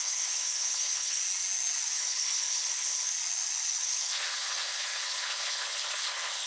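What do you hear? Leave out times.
Angle grinder fitted with a chainsaw bar adapter running flat out as its chain saws through a log: a steady, high-pitched motor whine over the rasp of the chain in wood.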